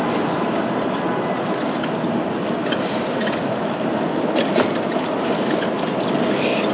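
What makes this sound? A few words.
vehicle horn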